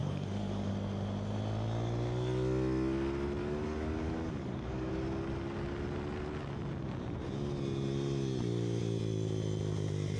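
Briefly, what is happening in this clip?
Pit bike engine at full run on a track, revving up hard and dropping back again and again as the rider shifts and brakes for corners. The engine note climbs in sweeps and falls off sharply several times.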